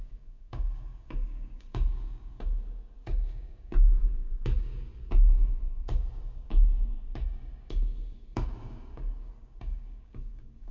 Sound effects > Human sounds and actions
cave steps
steps, walk